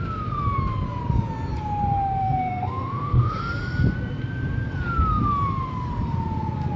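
Fire engine siren wailing in a slow cycle of about five seconds: the tone falls steadily for about three seconds, jumps up, rises and holds, then falls again. A low rumbling noise with a few dull knocks lies underneath.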